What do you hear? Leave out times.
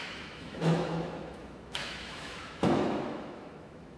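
Irregular metal knocks and clanks, about a dozen, some ringing briefly: a dry-cut metal saw's motor head being lowered and held down with its transport chain, and the saw being shifted on the table.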